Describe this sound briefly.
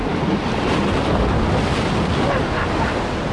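Ocean waves breaking and washing over the boulders of a rock jetty, a steady surf that swells and eases, with wind buffeting the microphone.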